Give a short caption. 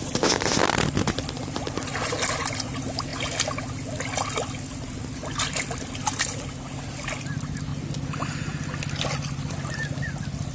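Muddy pond water splashing and sloshing as a man wades and gropes with his hands under the surface, feeling for fish.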